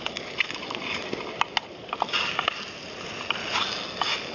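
A small spatula scraping and prodding sausages that are sticking to a small non-stick pan over a gas stove, against a steady sizzle and hiss, with sharp crackles and pops from a wood campfire.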